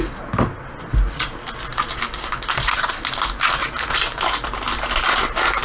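A foil trading-card pack wrapper being opened and crinkled by hand: a dense run of crackling that starts about one and a half seconds in, after a few light clicks.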